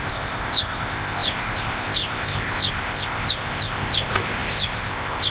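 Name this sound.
bird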